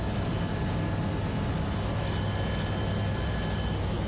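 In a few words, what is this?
light aircraft engine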